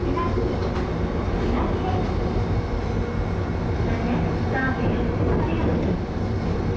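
Electric train running along the track, heard from inside the driver's cab: a steady rumble of wheels and motors.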